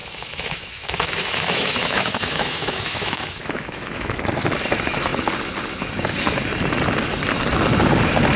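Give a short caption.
Mountain bike riding down a dirt trail through dead bracken: steady tyre and trail noise with the bike rattling.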